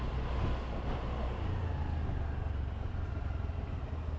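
Motorcycle engine running steadily while riding, a low rumble mixed with wind noise on the microphone.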